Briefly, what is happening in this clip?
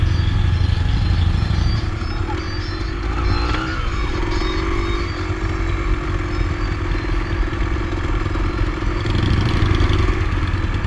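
Dirt-bike motorcycle engine running steadily at a low cruising pace, heard from on the bike, its pitch wavering slightly with small throttle changes, under a steady low rumble of wind noise.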